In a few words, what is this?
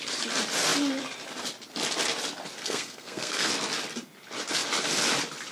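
plastic bag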